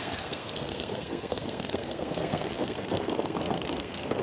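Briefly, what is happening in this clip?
Wind buffeting a handlebar-mounted camera's microphone on a moving bicycle, mixed with tyre noise and rattles from the mount, played back sped up. A steady, fluctuating rush dotted with small clicks.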